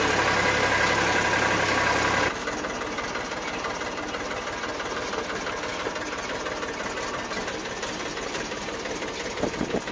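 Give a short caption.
Tractor diesel engine running steadily with a knocking clatter.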